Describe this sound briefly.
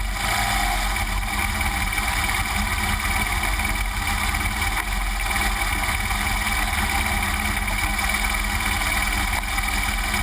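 2009 BMW R1200GS Adventure's boxer-twin engine running as the motorcycle climbs a rough wooded trail, heard from a bike-mounted camera with a steady low rumble of wind and vibration on the microphone.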